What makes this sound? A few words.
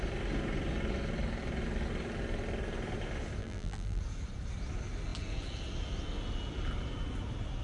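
outdoor ambience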